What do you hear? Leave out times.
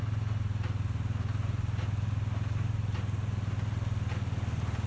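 Case IH Puma 150 tractor's engine running steadily under load, pulling a Case IH LBX324XLR large square baler through wheat straw. Sharp knocks from the working baler repeat throughout over the engine's hum.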